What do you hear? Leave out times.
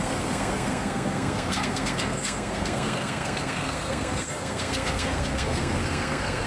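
Street traffic: engines of a city bus, trucks, cars and a motorcycle running and passing in a steady mix, with a few brief clicks.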